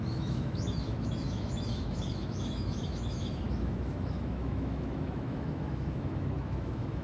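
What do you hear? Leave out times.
Small birds chirping.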